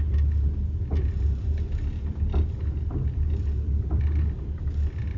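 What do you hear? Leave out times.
Steady low rumble of a moving passenger train heard from inside the carriage, its wheels running on the rails, with scattered sharp clicks and knocks.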